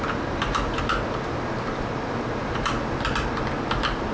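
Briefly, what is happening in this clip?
Computer keyboard typing: scattered short key clicks in small clusters with pauses between, over a faint steady room hum.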